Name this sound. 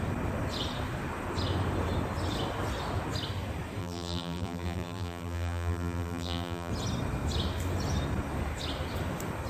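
bird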